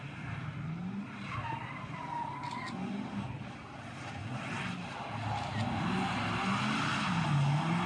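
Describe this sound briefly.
LS1 V8 in a Nissan 300ZX (Z32) revving up and down again and again as the car slides on a wet skidpan, its tyres spinning on the wet asphalt.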